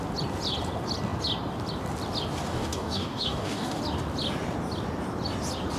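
Small birds chirping: short, high, down-sliding chirps, two or three a second, over a steady low rumble of outdoor background noise.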